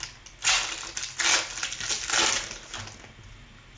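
Cellophane wrapper of a trading-card cello pack being torn open and crinkled by hand: three crackling bursts in the first two and a half seconds, the first the sharpest and loudest.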